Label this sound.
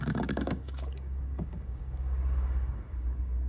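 toy car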